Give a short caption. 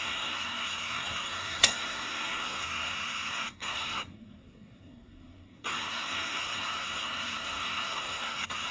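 Steady radio static hissing from the speaker of a Legenda P-305T radio-cassette recorder while its VHF band is tuned with no station coming in, which the owner puts down to the building being shielded.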